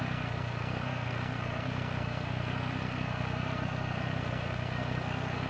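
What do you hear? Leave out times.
Triumph Street Triple 765 RS's three-cylinder engine idling steadily.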